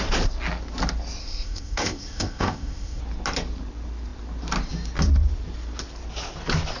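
A phone being handled right at its microphone: irregular clicks, knocks and rubbing over a low rumble, with one heavier thump about five seconds in.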